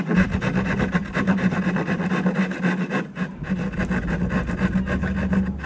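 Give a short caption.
Hand drywall saw cutting through a drywall panel, its blade rasping in quick back-and-forth strokes.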